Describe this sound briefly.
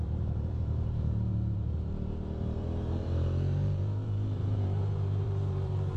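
Motorcycle engine heard from the rider's seat, repeatedly accelerating and easing off, its pitch rising and dropping with each throttle change, over a steady rush of wind and road noise.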